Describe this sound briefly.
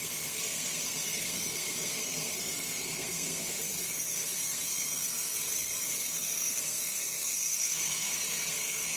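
Band sawmill running and ripping a teak log into planks: a steady, high-pitched machine whine mixed with the hiss of the blade cutting wood.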